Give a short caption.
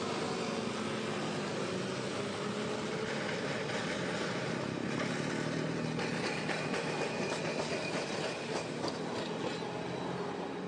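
An articulated electric tram rolls past on street track, its wheels clicking and rattling on the rails.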